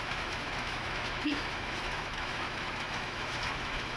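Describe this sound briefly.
Steady background hiss, even and unbroken.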